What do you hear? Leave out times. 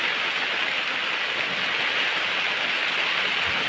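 Steady, even rushing noise like falling rain.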